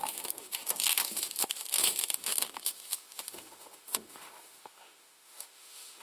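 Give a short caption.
Cardboard parcel being cut and torn open by hand: irregular scraping, ripping and crinkling of cardboard and packing tape.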